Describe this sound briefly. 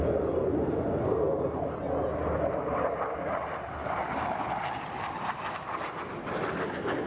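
Loud, continuous jet roar from a Blue Angels F/A-18 Super Hornet's twin jet engines as it flies past and climbs away.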